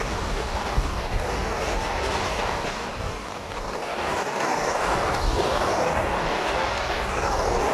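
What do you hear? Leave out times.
Handheld gas torch hissing steadily as its flame is swept over wet epoxy resin to pop air bubbles.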